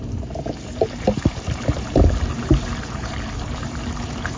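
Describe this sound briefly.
A pot of beef tips simmering in broth, a steady bubbling.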